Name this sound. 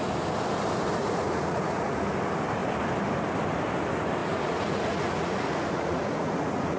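ocean waves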